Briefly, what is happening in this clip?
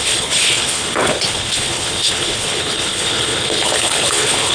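Metal spoon clinking and scraping against an iron wok of hot, steaming liquid. There are a few separate taps.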